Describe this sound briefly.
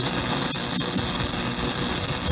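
A Lincoln Pro-Core 100 flux-core wire-feed welder runs a continuous bead on a steel patch in a truck's bumper bracket, giving a steady hiss from the arc.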